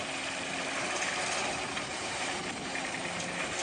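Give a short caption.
Excavator-mounted hydraulic vibro pile hammer vibrating a steel H-beam pile: a loud, steady, fast rattling buzz, with the excavator's engine running under it.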